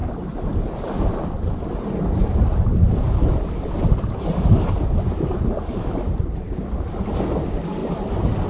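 Wind buffeting the microphone in a steady rumble, over small waves washing onto a pebbly shore.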